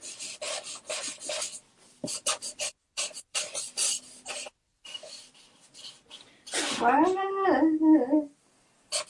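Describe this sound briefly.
Felt-tip markers scratching and squeaking across paper in short, quick strokes, two hands drawing at once.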